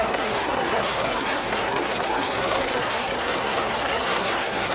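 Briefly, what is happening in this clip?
Loud, steady wind rush over a phone's microphone on a moving motorcycle, with the motorcycle's engine running underneath.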